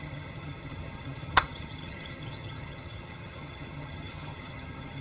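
A single sharp metallic click about one and a half seconds in, from snap-ring pliers and the lock ring being worked onto the end of the front axle shaft, over a steady low outdoor hum.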